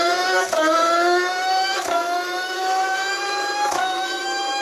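A man imitating a Formula One car engine with his mouth, accelerating through the gears. It is a high, buzzing whine that climbs steadily in pitch, with short drops like upshifts about three-quarters of a second, two seconds and four seconds in.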